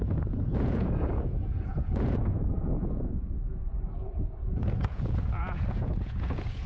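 Stunt scooter wheels rolling fast down a wooden drop-in ramp, with wind buffeting the microphone. The noise drops away about two and a half seconds in as the rider lands on a soft Resi landing ramp, and it picks up again a couple of seconds later as he rolls out.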